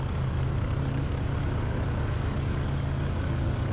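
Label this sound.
ATV engine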